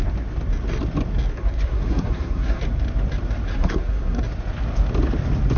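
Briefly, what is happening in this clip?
Car interior on an unpaved road: steady low engine and road rumble heard inside the cabin, with faint small rattles.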